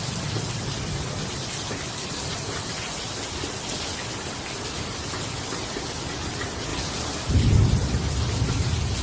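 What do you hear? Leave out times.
Steady rain falling on leaves.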